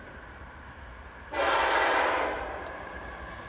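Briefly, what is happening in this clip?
Air horn of a GE ES44AC diesel locomotive sounding a series of blasts at a grade crossing: mostly long blasts.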